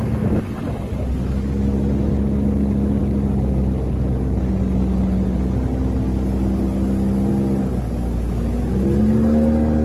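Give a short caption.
A small boat's outboard motor running at a steady cruising speed.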